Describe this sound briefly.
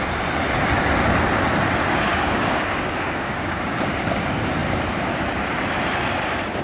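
Small Black Sea waves breaking and washing up a sandy beach.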